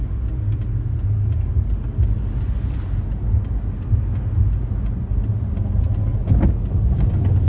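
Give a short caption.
Car driving, heard from inside the cabin: a steady low engine and road rumble.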